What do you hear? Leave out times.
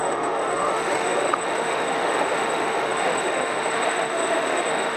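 RC model plane in flight, heard from the camera carried on board: a steady, loud drone of the motor and propeller mixed with rushing air.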